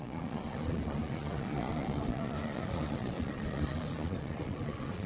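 E231 series electric commuter train running close past on the track, a loud steady rumble of wheels on rail that grows louder through about the first second as the train draws level.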